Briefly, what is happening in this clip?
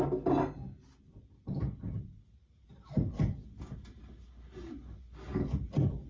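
Claw hammer knocking and prying at a long nail in a wooden shelf.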